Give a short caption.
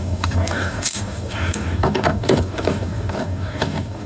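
A hand tool and fingers working the loosened mounting nut out of a plastic coolant reservoir under a car's hood.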